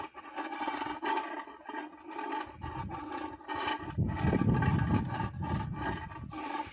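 Homemade wind-driven tin-can friction noisemaker, a crop-protection scarer for wild boar and nilgai: as the cloth sail swings the can on its pole, friction makes the can give out a rough, pitched rasping tone that breaks off and starts again in uneven pulses. A low wind rumble on the microphone joins in during the middle.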